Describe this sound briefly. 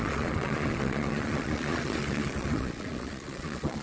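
Strong sea wind buffeting the microphone, rising and falling in gusts, over choppy waves washing around a small open wooden boat.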